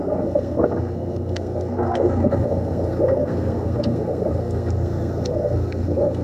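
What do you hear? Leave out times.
Small motorcycle engine running steadily under way, a constant low hum, with a few short sharp ticks scattered through.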